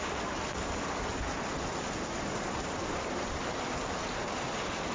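Rain falling steadily: an even, unbroken hiss of water.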